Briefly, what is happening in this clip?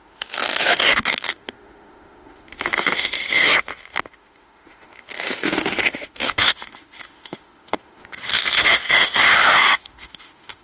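Handling noise on an iPod nano camera's microphone: it is rubbed and scraped against hands and clothing.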